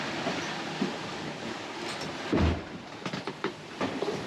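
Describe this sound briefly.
Clattering and knocking of galley gear and fittings inside a sailing yacht as it works in a rough sea.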